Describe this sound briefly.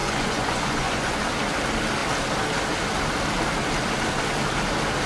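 Steady rain falling, an even continuous hiss with no letup.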